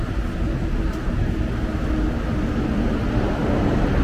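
Steady low rumble of city street traffic, with a faint held engine-like hum.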